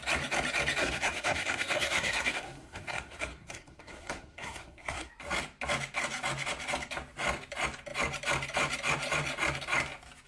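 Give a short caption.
Wood being worked down by hand with an abrasive (sandpaper or file), in rapid back-and-forth strokes during a mandolin restoration.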